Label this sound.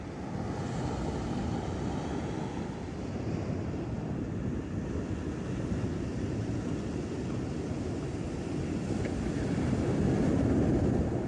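ocean waves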